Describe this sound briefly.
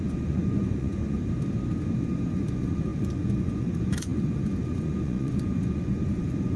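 Passenger airliner in flight, heard from inside the cabin: a steady low rumble of engines and airflow.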